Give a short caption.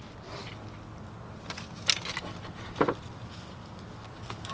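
A tow strap being handled and hooked up by hand.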